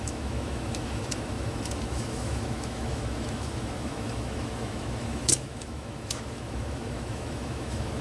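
The Honeywell HT-904 fan's electric motor is switched on and humming steadily with its shaft locked up, stalled rather than spinning. A sharp click comes about five and a half seconds in.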